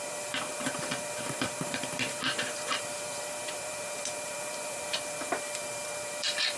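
K'NEX plastic connectors and rods clicking against each other and snapping into place as they are handled and fitted: a scattering of sharp, irregular clicks, the loudest about two and a half seconds in.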